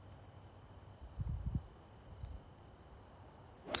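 A 3 hybrid golf club striking the ball once near the end, a single sharp crack, over a steady high chirring of insects. A few low thuds come about a second in.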